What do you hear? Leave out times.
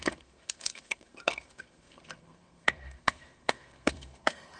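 Batoning: a wooden block striking the spine of a TOPS XcEST Alpha knife over and over, driving the blade down through a board to split it into kindling.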